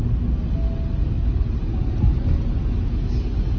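A car driving along, its engine and tyre noise making a steady low rumble.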